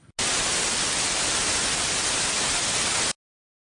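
Television static: a steady, even hiss of white noise that starts abruptly about half a second in and cuts off suddenly near the end.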